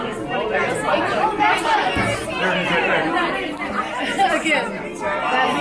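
Many people chattering at once: overlapping, indistinct voices with no single clear speaker.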